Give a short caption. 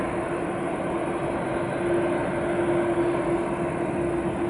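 Boeing 747-8F freighter's four GEnx jet engines running at low thrust as the aircraft moves along the ground.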